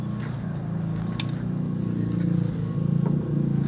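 A steady low mechanical hum, with a single sharp click about one and a half seconds in.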